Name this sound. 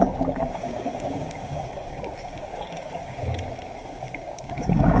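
scuba bubbles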